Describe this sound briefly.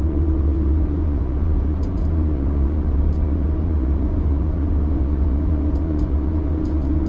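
Car driving along a snow-packed road, heard from inside the cabin: the engine drones steadily over a deep, even rumble of tyres and road, with its pitch wavering slightly.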